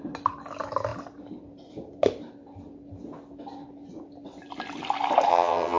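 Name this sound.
pouring tea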